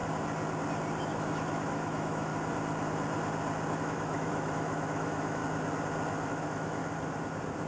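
Semi truck's diesel engine running steadily under road noise, an even low hum that holds level throughout.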